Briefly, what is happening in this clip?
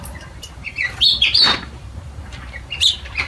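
Fledgling house finch chirping.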